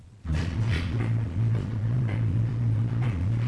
Soundscapes > Other
This is a stereo recording of the engine of a 2013 Subaru 2.5L outback during a drive. MixPre 3ll and two Audio Technica ES943/C microphones were used to record the audio.